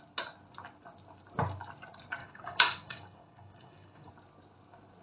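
A metal spoon stirring wet pounded cassava leaves in an open pressure-cooker pot, with three sharp clinks against the pot in the first three seconds, the last one the loudest.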